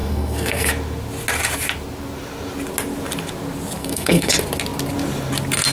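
Small plastic spoon tapping and scraping against a plastic jar and a zip-lock bag while mica powder is scooped out: scattered light clicks and crinkles, with a busier cluster about four seconds in and again near the end.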